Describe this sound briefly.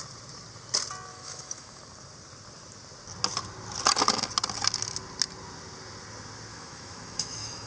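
Steel skimmer and strainer clinking and scraping against the kadai and a plate as fried bondas are lifted out of the oil and set down. There are a few scattered knocks.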